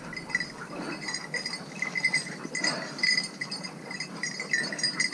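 Small bell on a hunting dog's collar jingling irregularly as the dog moves through the brush.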